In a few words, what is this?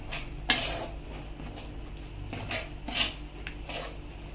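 spoon in pot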